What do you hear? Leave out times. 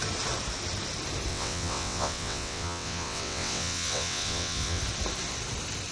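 Sliced carrots and onion rings sizzling in hot oil in a wok as they are stir-fried, the hiss swelling and easing as the vegetables are tossed, with a few sharp ticks of the utensil against the wok.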